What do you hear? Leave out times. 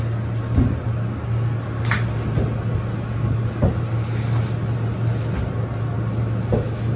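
Otis hydraulic elevator car rising, with a steady low hum from the drive.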